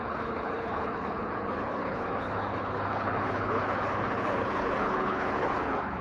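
A large engine running close by, loud and steady.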